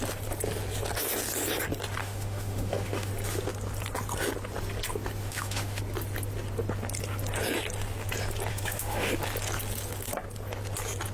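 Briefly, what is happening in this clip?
Close-miked eating of sauce-braised beef on the bone.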